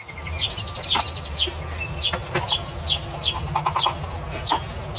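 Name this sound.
bird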